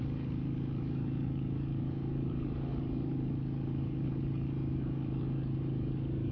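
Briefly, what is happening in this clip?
Motorcycle engine running at a steady highway cruise, a constant droning hum that holds its pitch with no revving. Wind rushes over the handlebar-mounted microphone underneath.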